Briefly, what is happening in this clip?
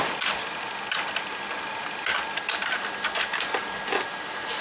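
Scattered, irregular taps of keys on a computer keyboard, a few at a time with pauses between them.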